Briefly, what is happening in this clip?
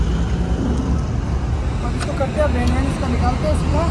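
Steady low noise of road traffic, with faint voices in the background.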